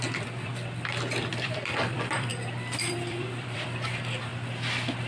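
Scattered light clicks and clinks of the opened Epson printer's plastic and metal parts being handled during reassembly, over a steady low hum.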